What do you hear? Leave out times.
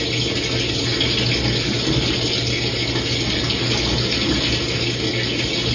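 Samsung top-load washing machine with water running steadily in its tub during a quick wash cycle, over a constant low hum.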